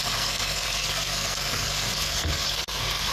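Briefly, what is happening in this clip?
Beef pieces frying in hot oil in a kazan: a steady sizzle as the meat is stirred with a spatula, with a few short sharp clicks.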